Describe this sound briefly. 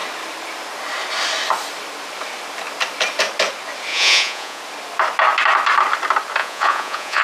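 Brass .308 cases clicking and being tapped against a bench-mounted powder measure as it is worked by hand to charge them, in runs of quick light clicks. Between the clicks come several short soft hisses of powder pouring into a case.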